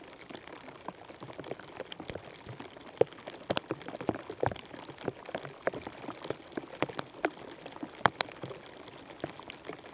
Urbanização Vila de Alva, Cantanhede, Portugal - Rain falling on a dead tree trunk
Sound of rain falling on a dead tree trunk captured with a contact microphone.
Coimbra, Portugal, 22 April 2022